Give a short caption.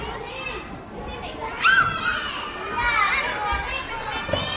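A group of young children shouting, squealing and chattering at once, many high voices overlapping.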